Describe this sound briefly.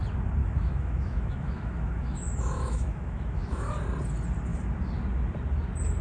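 Outdoor bird calls.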